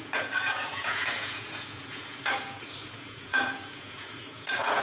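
A metal spoon stirring and scraping meat pieces around an aluminium wok over a gas flame, with the meat frying under it. Sharp clinks of the spoon against the pan about two and a half and three and a half seconds in, the second the loudest, and a clattering scrape near the end.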